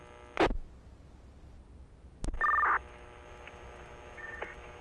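Fire-department two-way radio channel between transmissions: a burst of static about half a second in, a sharp key-up click midway, then a short beep of two tones sounding together, over steady radio hiss. A fainter short beep follows near the end.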